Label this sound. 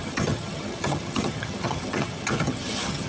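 keyboard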